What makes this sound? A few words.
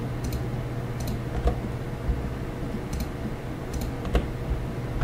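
computer mouse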